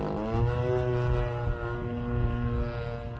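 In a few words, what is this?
model airplane engine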